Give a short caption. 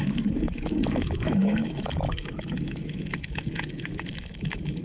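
Muffled underwater sound picked up by a camera below the surface.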